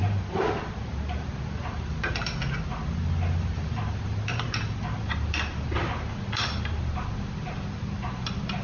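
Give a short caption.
Clicks and clinks of steel parts as a dividing head's index plate and sector arms are handled and fitted by hand.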